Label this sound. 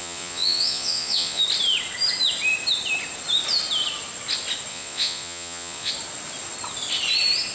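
bee-eater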